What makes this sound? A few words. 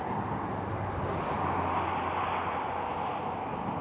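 vehicle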